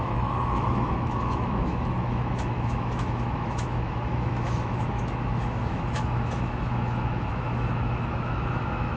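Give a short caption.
Steady running noise of a Taiwan High Speed Rail train heard from inside the passenger car: an even rush over a constant low hum.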